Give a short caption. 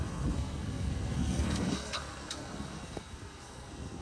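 A motor vehicle passing close by.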